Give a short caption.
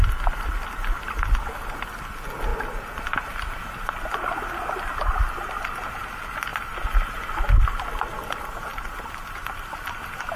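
Muffled underwater sound from a submerged camera while snorkelling.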